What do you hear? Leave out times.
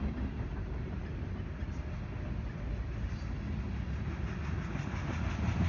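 Freight cars of a long freight train rolling past, a mix of boxcars, refrigerator cars and steel-coil cars: a steady rumble of steel wheels on rail.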